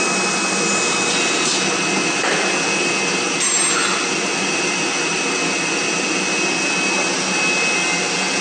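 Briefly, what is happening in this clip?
Flatbed screen printing machine running: a steady whirring hum with a constant high whine, broken by sharp clicks several times as its pneumatic print head and squeegee carriage cycle.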